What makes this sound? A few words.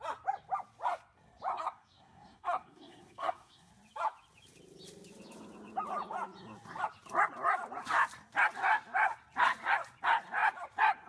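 dog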